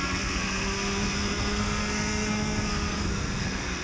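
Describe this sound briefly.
Onboard sound of a cadet racing kart's small engine at racing revs.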